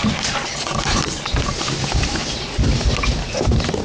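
Irregular dull knocks and bumps of handling: a glass jar being set on a wooden table and a handheld camera being moved close to it, with a cluster of low thumps near the end.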